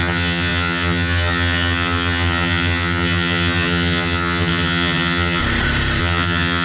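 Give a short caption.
ATV engine running steadily while being ridden along a dirt trail, its pitch shifting a little now and then as the throttle changes.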